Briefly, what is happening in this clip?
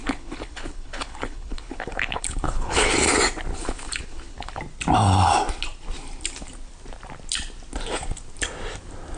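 Close-miked eating sounds: chewing and crunching of kimchi and boiled pork belly, with wet mouth clicks. A few louder bites or slurps stand out.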